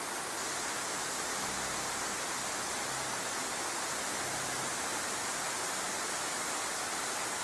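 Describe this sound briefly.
Mountain waterfall falling over a rocky cascade: a loud, steady rush of white water that holds unchanged throughout.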